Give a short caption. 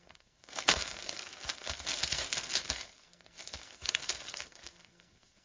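Christmas wrapping paper crinkling in irregular bursts as a kitten pounces on it and burrows underneath.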